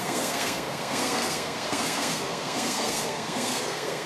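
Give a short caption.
A long container freight train passing close at speed, its wagon wheels clattering in an evenly repeating rhythm.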